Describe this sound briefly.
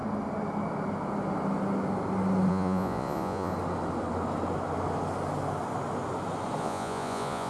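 Airbus A320's twin IAE V2500 turbofan engines at climb power just after takeoff: a steady jet roar that builds to its loudest.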